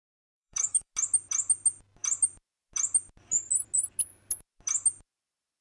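A run of short, high-pitched squeaks and chirps in quick clusters, several gliding upward in pitch near the middle, each cluster cut in and out sharply over a faint low hum.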